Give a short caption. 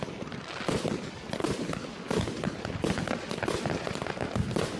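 200-shot, 30 mm consumer fireworks cake (Klasek C2003BP/C Best Price) firing a continuous volley.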